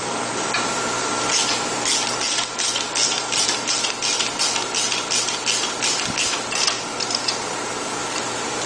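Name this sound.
ratchet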